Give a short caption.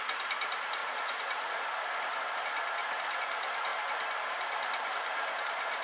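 Homemade metal lathe turning a metal shaft, the cutter taking a deep roughing cut of about 2 mm in one pass with a steady, even cutting sound. There is no chatter, a sign that the cut is rigid and clean this close to the chuck.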